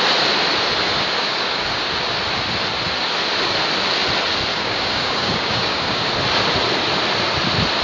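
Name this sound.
surf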